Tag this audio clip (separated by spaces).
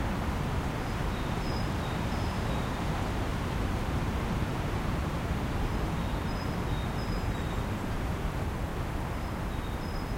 ambience ambient background-sound birds branches calm forrest leaves recording sound sounds soundscape